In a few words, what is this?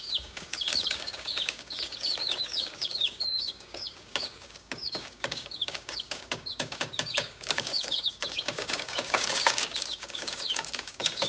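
chicks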